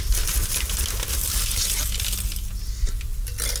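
Lumps of charcoal dropped by hand into a perforated stainless-steel charcoal basket, making a quick series of sharp clinks against the metal and against each other.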